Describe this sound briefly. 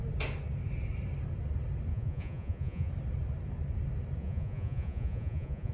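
Steady low background hum, with about half a dozen faint, sharp clicks and taps from small hand movements handling crepe hair and latex.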